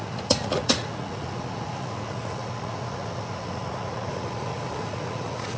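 Residential AC condenser unit running steadily, its compressor and condenser fan humming, after being restarted on a newly fitted capacitor. Two sharp clicks about half a second and a second in.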